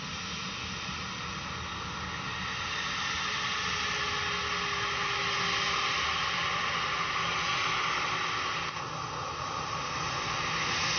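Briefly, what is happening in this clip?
Airbus A320's twin jet engines running at taxi power as the airliner rolls past.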